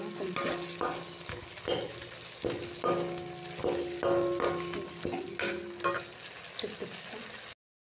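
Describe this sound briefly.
Stir-frying of pork with dry bamboo shoots.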